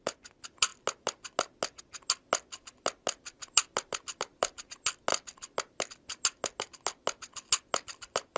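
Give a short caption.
Jacarandaz pocket cajón (cajón de bolso), a small handheld hardwood box drum, struck with the fingers in a samba rhythm.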